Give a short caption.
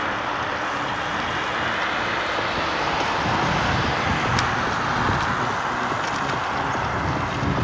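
Cars passing on the road alongside, their tyre and engine noise swelling and fading away.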